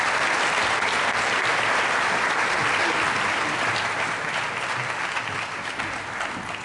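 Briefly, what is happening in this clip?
A large audience applauding.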